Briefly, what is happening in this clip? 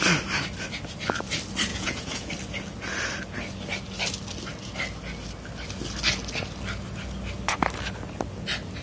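Dog panting.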